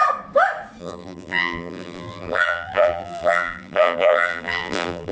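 Penned shelter dogs barking repeatedly, about a bark every half second, with a short lull about a second in before the barking picks up again.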